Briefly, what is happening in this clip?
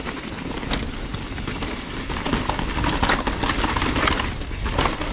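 A mountain bike rolling fast down a rooty singletrack trail. There is a steady low rumble of tyres and wind on the helmet camera's microphone, broken by frequent knocks and rattles as the bike goes over bumps.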